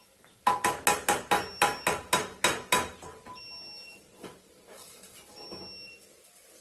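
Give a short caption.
Metal ladle stirring and scraping inside a pressure cooker.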